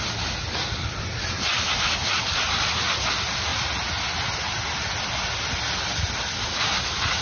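Garden hose nozzle on a fine mist setting, spraying a steady hiss of water over garden plants. The hiss grows a little louder about one and a half seconds in, with short crackly patches there and again near the end.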